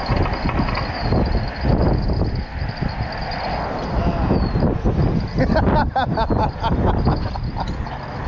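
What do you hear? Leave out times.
Gusty wind rumbling on a body-worn camera's microphone, uneven and loud throughout.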